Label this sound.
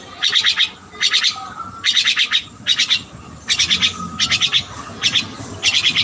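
myna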